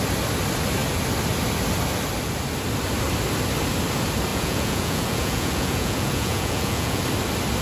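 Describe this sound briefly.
A multi-tiered river waterfall rushing with a loud, steady roar of falling and churning water, its level shifting slightly a few times.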